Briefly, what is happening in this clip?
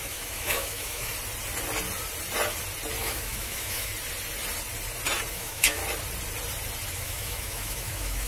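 Liver-and-yogurt curry sizzling steadily in a cast-iron pan while a spoon stirs it, scraping and knocking against the pan about half a dozen times.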